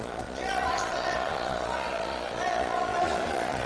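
Voices calling out in a large sports hall, two drawn-out calls about a second in and near the end, with a few dull thuds over the steady hall noise.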